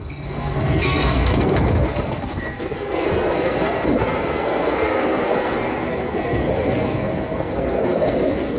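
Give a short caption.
Metra bilevel commuter cars rolling past close by.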